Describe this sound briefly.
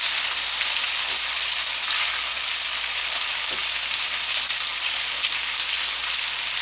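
Thin boneless chicken breasts frying in oil in a nonstick skillet: a steady high sizzle with scattered pops and crackles.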